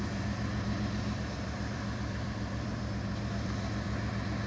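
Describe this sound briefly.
Diesel engines of two CSX GE road locomotives running steadily as they lead a train of tank cars past, a low, even engine drone.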